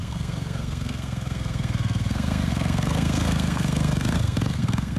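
Motorcycle engine revving hard under load on a dirt trail, getting louder over the first three seconds, with uneven throttle near the end.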